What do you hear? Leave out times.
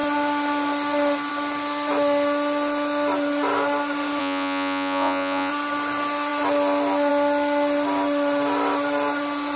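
CNC router spindle running with a steady high whine while its bit engraves grooves into a wooden board, with uneven bursts of cutting noise as the bit moves along the lines.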